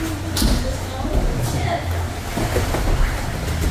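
Indistinct voices and room noise of a jiu-jitsu gym during grappling, with one sharp thump about half a second in.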